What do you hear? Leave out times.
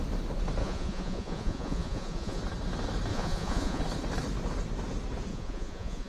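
Freight train of covered hopper cars rolling past, steel wheels rumbling and clacking over the rail joints.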